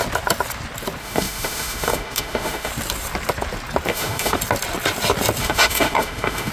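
Knife trimming raw meat and pieces dropping into an aluminium pot: sparse light taps and clicks, with a few sharper clicks in the second half.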